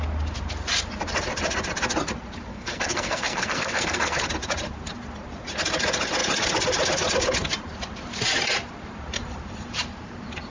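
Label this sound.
wood lathe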